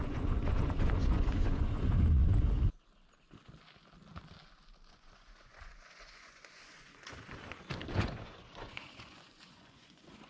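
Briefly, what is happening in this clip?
Wind buffeting the microphone of a camera on a moving bicycle.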